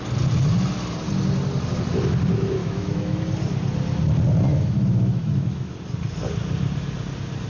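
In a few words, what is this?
car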